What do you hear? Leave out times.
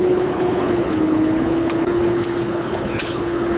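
Shovels striking stony soil in sharp scattered clicks, over a steady motor hum that holds one pitch.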